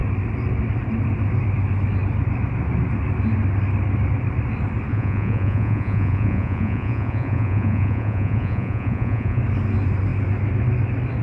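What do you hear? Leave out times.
Diesel freight locomotive running with a steady low drone.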